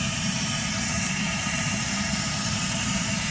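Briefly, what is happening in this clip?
Electric mash pump on a home-brewing rig running with a steady hum.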